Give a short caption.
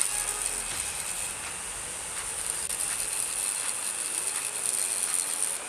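Flexible-shaft rotary tool with a small burr grinding aluminium inside a port of a Yamaha Jupiter Z motorcycle cylinder head during porting.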